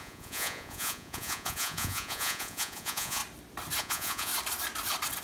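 Paintbrush rubbing gesso across a canvas in faint, quick back-and-forth strokes.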